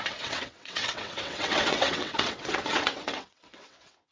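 A heap of toy transport trucks, diecast metal and plastic, clattering and knocking together as they are tipped out of a bag. It is a dense run of rattles for about three and a half seconds, loudest in the middle, and then it thins to a few scattered clicks.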